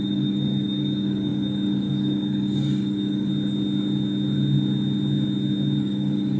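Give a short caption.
A steady low electrical-type hum with a thin high-pitched whine above it, unchanging throughout.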